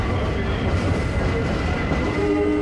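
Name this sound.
subway train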